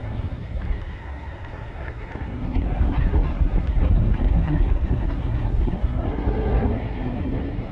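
Mountain bike riding along a dry dirt singletrack: tyres rolling and crunching over the dirt with small rattles and clicks, under wind rumbling on the microphone. It gets louder about two and a half seconds in.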